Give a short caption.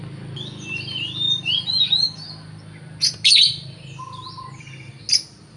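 Lovebirds giving their long chattering 'ngekek' call.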